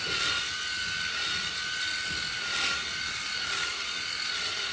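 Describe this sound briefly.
Electric livestock clippers running steadily with a high motor whine that wavers slightly in pitch, shaving the hair from a goat's belly.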